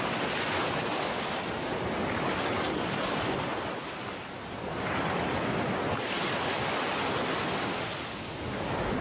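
Ocean surf washing in and out, with wind buffeting the microphone. The rush swells and eases, dropping briefly about halfway through and again near the end.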